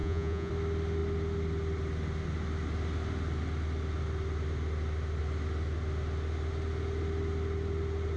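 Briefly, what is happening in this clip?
Grob 115 light aircraft's piston engine and propeller droning steadily in level cruise, heard inside the cockpit, with a constant hum and no change in pitch.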